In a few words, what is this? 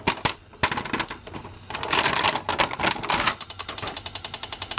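toy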